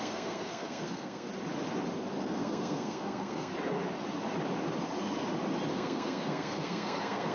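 Electric commuter train running close by, with a steady rumble of wheels on rail and some wheel squeal as it takes a curve.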